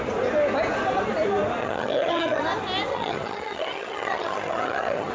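Several women's voices chattering over one another in a crowd, with no single clear speaker.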